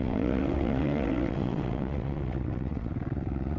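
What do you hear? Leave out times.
Racing engines revving hard, their pitch rising and falling over and over with gear changes and throttle, several overlapping.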